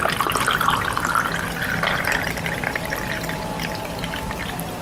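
Iced drink poured from a plastic pitcher into a glass mug over ice cubes: a faint pouring trickle with small clicks of ice, tapering off near the end.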